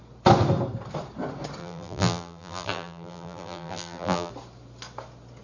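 A kitchen drawer being opened and utensils knocking and clinking as a tasting spoon is picked out: a string of sharp knocks, the loudest about half a second in.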